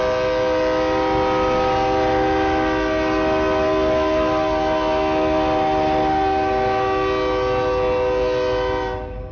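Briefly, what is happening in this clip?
Diesel locomotive air horn on a passing freight train.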